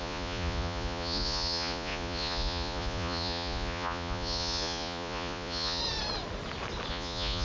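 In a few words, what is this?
animal call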